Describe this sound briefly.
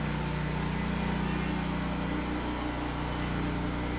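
John Deere zero-turn mower engine running while being brought up to temperature on an epoxy-patched radiator.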